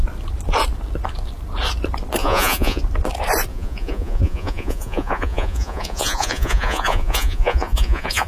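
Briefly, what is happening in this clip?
Biting and chewing of bread pastries: irregular crunchy bites and chewing clicks, close up.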